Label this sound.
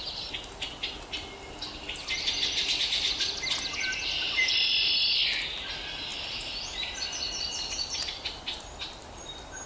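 songbird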